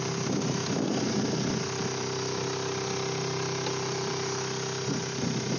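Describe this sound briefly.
A motor running steadily with a constant hum.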